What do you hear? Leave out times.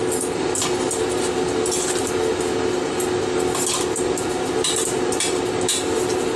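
Metal kitchen tongs clicking and scraping against chicken pieces and the air fryer basket as the pieces are turned, in scattered sharp clicks over a steady hum.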